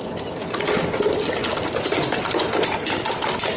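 Whisk beating eggs and milk in a stainless steel mixing bowl: rapid, even clicking of the whisk against the metal bowl.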